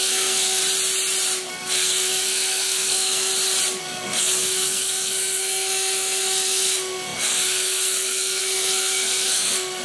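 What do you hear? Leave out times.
Dry-steam cleaner jetting steam through its wand nozzle onto a mattress: a loud steady hiss over a steady machine hum.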